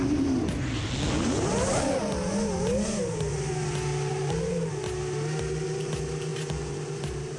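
FPV quadcopter's brushless motors and propellers whining. The pitch swoops up and down with the throttle for the first three seconds or so, then holds a steadier tone.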